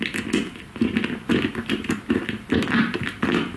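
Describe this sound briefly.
A knife cutting and trimming excess double-sided tape: irregular, quiet scratchy strokes and small clicks of the blade.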